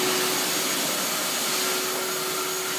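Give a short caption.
A vacuum cleaner with a long hose and floor wand runs steadily, its motor giving a constant hum under a rushing hiss.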